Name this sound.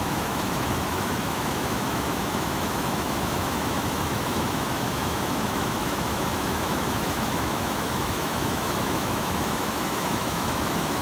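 river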